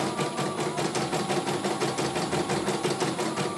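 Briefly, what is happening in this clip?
CNY E900 computerized embroidery machine stitching a design, its needle running at a rapid, even rate without pause.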